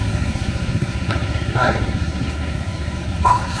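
A small engine idling steadily, a fast, even low pulse. Near the end, a brief steady two-note tone sounds over it for about half a second.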